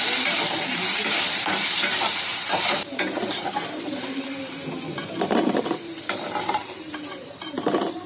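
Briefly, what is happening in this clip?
Pointed gourd pieces frying in hot oil in a kadai, a steady sizzle with a few sharp spatula knocks and scrapes.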